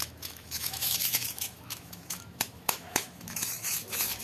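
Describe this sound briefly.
Foil instant-coffee sachets crinkling in the hands and being torn open, a dense run of quick rustles and sharp clicks.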